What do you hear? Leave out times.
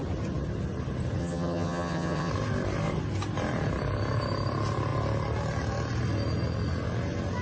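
Street traffic noise: a steady low rumble of motorcycle and tricycle engines running.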